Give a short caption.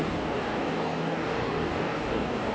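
Steady running drone of concrete-pouring machinery (pump and vibrators) at a slab pour.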